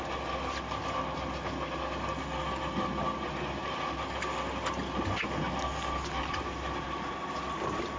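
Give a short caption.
Boat engine idling with a steady low hum, with a few faint knocks and clicks on deck.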